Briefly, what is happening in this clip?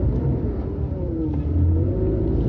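A car driving slowly through town: engine and road rumble, the engine note rising and falling as it slows and picks up speed.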